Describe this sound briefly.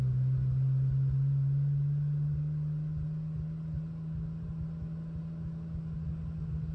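1982 DeLorean DMC-12's PRV V6 engine running while driving, heard from inside the cabin.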